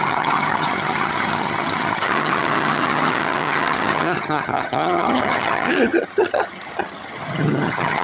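Heavy rain pouring down, a dense steady hiss that grows harder about two seconds in before easing a little.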